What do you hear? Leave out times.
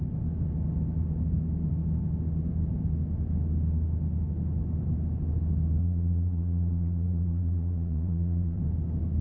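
Cabin noise inside a Bombardier Dash 8 Q300 turboprop airliner on descent: the engines and propellers give a steady low drone under a rushing hiss, with a fainter hum above it that fades in and out.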